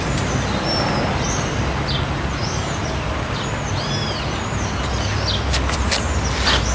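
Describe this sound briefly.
Birds chirping repeatedly over the low rumble of road traffic.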